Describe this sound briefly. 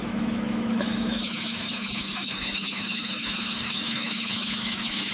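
3000 W handheld fiber laser welder welding 6 mm aluminum.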